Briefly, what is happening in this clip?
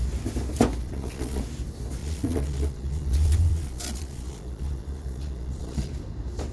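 Things being lifted out of and set against an open wooden cedar chest on a van's floor: scattered knocks and clacks.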